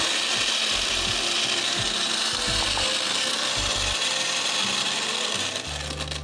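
Electric blender running, churning ice and milk, with a steady harsh whirring that fades away over the last second or two.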